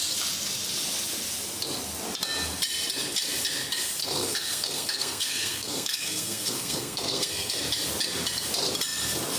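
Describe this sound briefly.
Fried rice sizzling in a wok over a gas burner as it is stir-fried, a metal spatula scraping and clanking against the wok again and again.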